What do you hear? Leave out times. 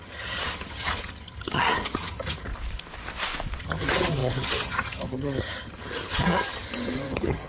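Steps and scuffing on stony, leaf-covered ground, with scattered sharp knocks.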